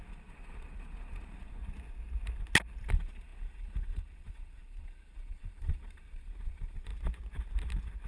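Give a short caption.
Wind buffeting a GoPro's microphone on a fast mountain-bike descent of a dirt forest road, over a steady low rumble and rattle from the ride.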